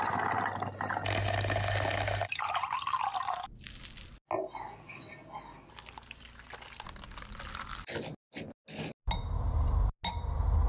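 Short cooking sounds broken by abrupt cuts: crunching and clinking as a pomegranate and its seeds are handled, and liquid dripping and sloshing. Near the end comes a knife cutting through set pomegranate jelly, with sharp clicks.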